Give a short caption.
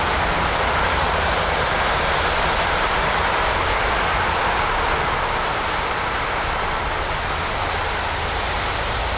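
Steady traffic on a wet road: a continuous hiss of tyres on wet pavement over a low rumble of passing engines.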